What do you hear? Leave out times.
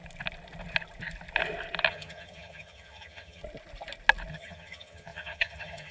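Underwater sound picked up by a submerged camera: water sloshing and gurgling against it.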